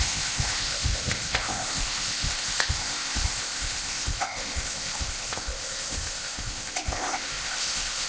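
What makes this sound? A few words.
stir-frying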